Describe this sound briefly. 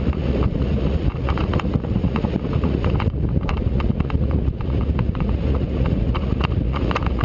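Wind buffeting the microphone of an onboard camera on a bicycle riding fast around a velodrome, with frequent clicks and rattles.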